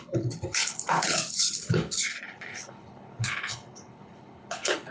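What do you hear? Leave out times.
Hands handling trading card packs and a cardboard box: irregular rustles, taps and light clatters, in clusters with short pauses between.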